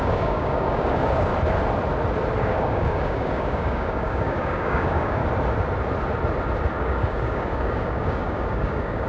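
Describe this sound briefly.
Car driving at steady speed: an even rumble of tyres on the road and engine noise.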